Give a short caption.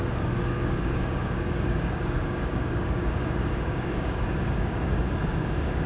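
Cabin noise of a Dennis Dart SLF single-deck bus on the move, heard inside the saloon: a steady rumble of engine, transmission and road noise.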